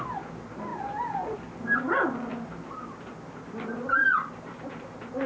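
Three-week-old standard poodle puppies whining: a string of short, wavering high calls, the loudest two about two and four seconds in, and a longer, lower call near the end.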